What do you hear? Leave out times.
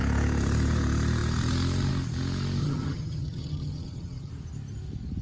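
A small motor vehicle's engine revving as it drives off across a dirt yard. It slowly weakens.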